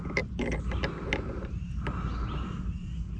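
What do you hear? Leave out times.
Small clicks and creaks of plastic plumbing being handled: clear vinyl tubing worked onto a PVC fitting and a threaded plastic coupling turned by hand.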